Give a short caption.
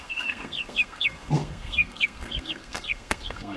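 Chickens.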